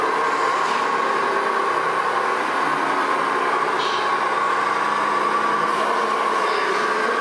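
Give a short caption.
Radio-controlled model truck running: a steady whine from its drive, the pitch wavering slightly.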